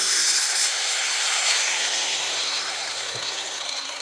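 Electric angle grinder cutting out loose old mortar between bricks, with a high grinding whine for about the first second, then the disc running free and winding down, its pitch falling slowly as it fades.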